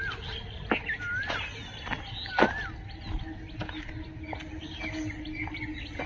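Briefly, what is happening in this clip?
Wild birds chirping and calling in an open rural setting, many short notes overlapping.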